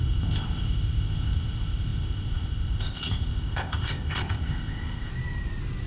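Metal clinks of a wrench against the castle nut of a new steering tie rod end about two and a half seconds in, then a quick run of sharp metallic clicks as the wrench is fitted and turned on the nut, over a steady low rumble.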